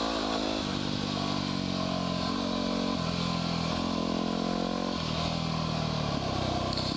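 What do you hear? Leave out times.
2010 Yamaha WR250R's 250 cc single-cylinder four-stroke engine under way, revving up and down as the rider works the throttle and gears.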